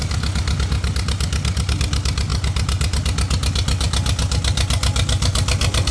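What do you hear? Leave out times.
Engines of small narrow-gauge industrial locomotives.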